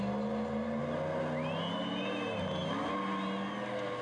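A lifted off-road SUV's engine labouring under load as it climbs a dirt slope, its revs dipping and rising again twice. A thin high whistling runs over it through the middle.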